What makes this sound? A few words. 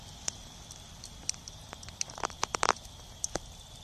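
campfire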